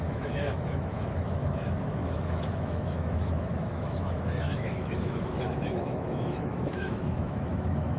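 Steady low rumble of a moving coach heard from inside the cabin, engine and road noise together, with indistinct passenger chatter over it.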